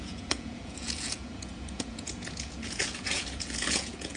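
Pokémon trading cards being handled: cards slid and flicked through by hand and laid down on a concrete floor, with crinkling of foil booster-pack wrappers and a few light clicks. A steady low hum runs underneath.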